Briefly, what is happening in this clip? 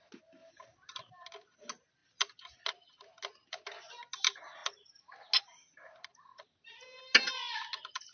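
Scattered small clicks and metallic taps of a spanner and fingers working at the fittings of an automatic gearbox's neutral/gear selector switch.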